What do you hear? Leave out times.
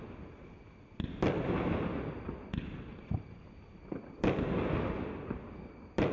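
Europyro EP-5002A 49-shot fireworks battery firing shot after shot.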